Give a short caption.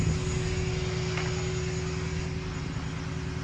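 Tow truck's engine running steadily, with louder bursts of noise from movement close to the microphone now and then.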